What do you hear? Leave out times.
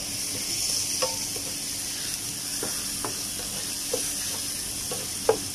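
Chopped tomato and onion sizzling in oil in a nonstick frying pan, with a few short clicks and scrapes of a wooden spoon against the pan.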